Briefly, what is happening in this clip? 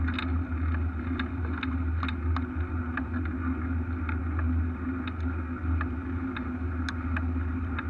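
Riding a bicycle along a brick-paved cycle path, heard from a camera on the bike: a steady low rumble with frequent light clicks and rattles as the bike jolts over the paving bricks.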